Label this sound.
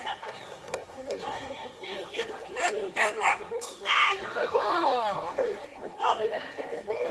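dog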